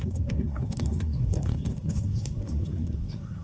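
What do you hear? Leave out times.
Car rolling slowly over a rough dirt construction road, heard from inside the cabin: a low rumble with many small clicks and crackles from the tyres on loose ground.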